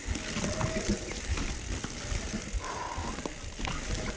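Mountain bike rolling down a steep dirt trail, with tyre rumble and many small rattles and clicks. Two brief squeals come from the wet brakes, one about a second in and a higher one near three seconds.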